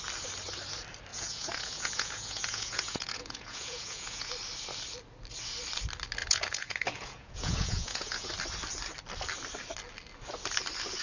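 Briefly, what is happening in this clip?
Aerosol spray paint can hissing in long bursts with short breaks between strokes, as white paint is sprayed onto a brick wall to fill a throw-up. A few brief low rumbles come in now and then.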